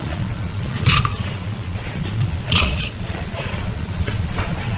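Kitchen knife cutting through a bunch of raw long beans onto a wooden chopping board: two crisp cuts, about a second and a half apart, with a few fainter ones between.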